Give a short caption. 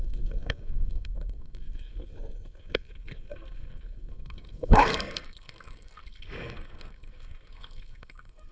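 Water gurgling and sloshing, heard through an underwater camera housing while diving, over a steady low rumble.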